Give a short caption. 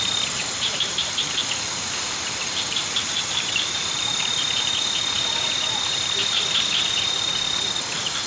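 A night-singing insect calling.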